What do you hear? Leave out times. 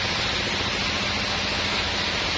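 Band sawmill running steadily, a motor hum with the hiss of the blade cutting through a large log.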